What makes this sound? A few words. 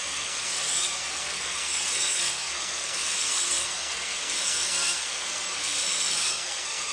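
angle grinder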